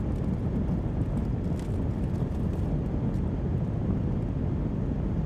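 Steady low rumble of a car heard from inside its cabin, even and unchanging, with a few faint crackles.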